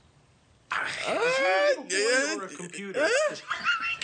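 A person's voice with wide sweeps up and down in pitch, coming in about a second in after a short lull.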